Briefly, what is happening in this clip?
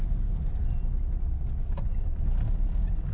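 Cabin sound of a Suzuki Mehran's small three-cylinder petrol engine driving at low speed: a steady low rumble whose engine note rises and falls, with occasional knocks and rattles.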